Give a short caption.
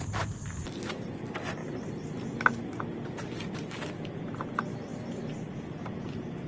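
Light rustling and small clicks of hands handling pieces of char cloth and reaching into a metal tin.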